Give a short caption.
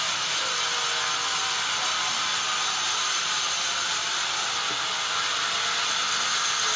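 A Benso sawmill band saw running and cutting lengthwise through a pine log on a log carriage. The blade in the wood makes a loud, steady, hissing whine, and it eases briefly a few times as the cut changes.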